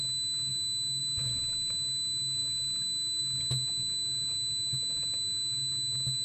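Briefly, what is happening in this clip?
Yamaha 300 four-stroke outboards running steadily at cruising speed, a constant low drone, as the boat pounds through rough seas, with a few sharp knocks of the hull hitting waves.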